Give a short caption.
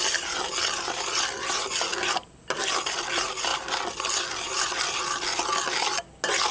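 A metal spoon stirring and scraping a dark sauce around a hot pan, a dense rasping noise.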